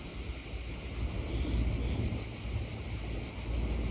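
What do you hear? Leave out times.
Cicadas droning in a steady, high-pitched chorus over the soft babble of a shallow stream.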